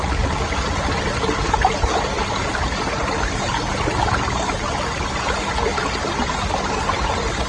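A small stream running and splashing over stones at a little drop, a steady rush of water.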